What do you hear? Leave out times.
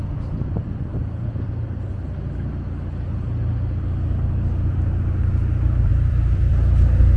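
Road traffic rumbling along a city street.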